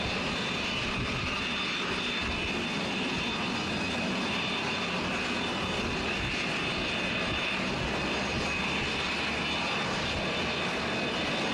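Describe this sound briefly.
Short SD3-60 Sherpa's twin Pratt & Whitney Canada PT6A turboprop engines running at taxi power as the aircraft taxis past, a steady high turbine whine over a broad propeller rush.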